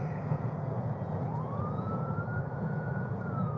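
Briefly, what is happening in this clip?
Police car siren on wail, each cycle rising quickly, holding briefly.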